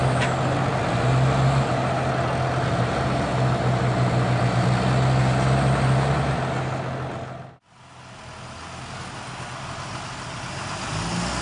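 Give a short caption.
Deutz-Fahr Agrotron tractor diesel engines running.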